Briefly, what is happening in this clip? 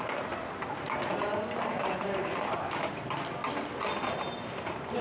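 Irregular light clicks and taps of a motorcycle fuel pump assembly being handled and fitted into the fuel tank, with plastic and metal parts knocking together as the pump flange and its wiring connector are set in place.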